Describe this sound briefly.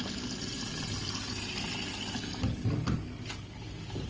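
Front-loading washing machine filling with water.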